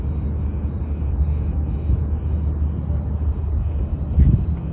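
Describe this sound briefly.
Insects in the pine trees singing, a steady high-pitched chorus that runs on unbroken, over a low rumble.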